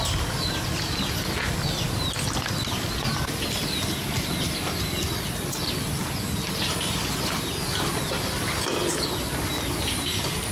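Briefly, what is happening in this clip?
Outdoor background of birds chirping, many short high chirps over and over.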